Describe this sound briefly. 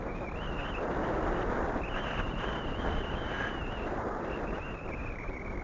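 Steady, loud wind buffeting the microphone of a camera on a tandem paraglider in flight.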